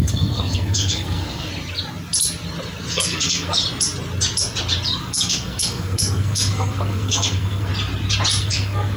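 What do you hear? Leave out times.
Domestic hens and a rooster clucking softly as they forage, among many short, high-pitched chirps.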